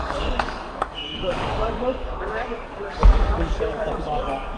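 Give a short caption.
Table tennis balls clicking off bats and the table in quick, irregular rallies.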